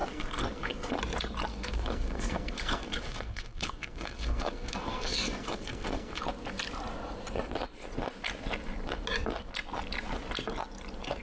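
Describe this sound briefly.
Close-miked eating: a person biting, chewing and crunching on spicy chicken feet, with dense irregular wet clicks and crackles throughout.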